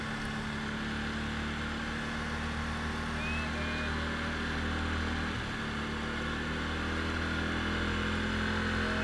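ATV engine running at a steady speed while the quad drives across sand.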